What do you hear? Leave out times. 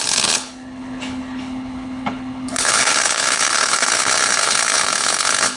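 Small MIG welder striking tack welds on steel plate, kind of outside the welder's range for the thickness.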